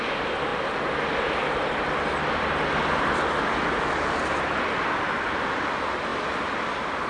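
Boeing 777-300ER's GE90-115B turbofan engines running at taxi power as the airliner turns and rolls slowly past: a steady jet engine noise that swells a little around the middle and eases slightly toward the end.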